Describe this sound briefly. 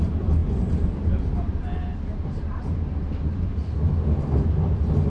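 Running noise inside a Badner Bahn light-rail car on street track.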